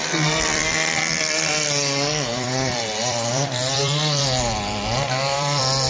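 A small engine running steadily, its pitch wavering slowly up and down.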